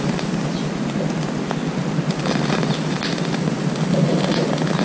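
Lit match and scrap of paper burning in a methylated-spirits burner tray: faint scattered crackles with a few sharp clicks, the loudest about three seconds in and another about four and a half seconds in.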